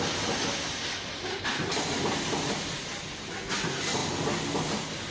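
Automatic snack packaging line running: a multihead weigher and vertical form-fill-seal bagging machine clattering and hissing steadily, with louder surges about every two seconds as each bag cycle runs.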